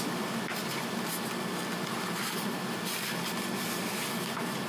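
Cardboard packaging of an SSD retail box being handled and opened: a few soft rustles and light taps scattered through, over a steady low hum.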